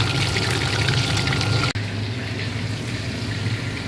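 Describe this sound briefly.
Whole barramundi (siakap) deep-frying in hot oil in a wok, the oil bubbling and crackling steadily.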